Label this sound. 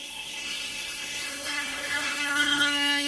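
power tool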